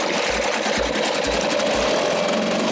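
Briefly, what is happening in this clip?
Mariner 3.3 hp two-stroke outboard running in gear in a bin of water, the propeller churning and splashing the water.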